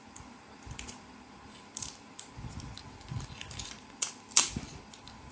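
Irregular small sharp clicks and light knocks from the opened Jio keypad phone's parts being handled: the adhesive metal-dome keypad membrane is lifted off the circuit board.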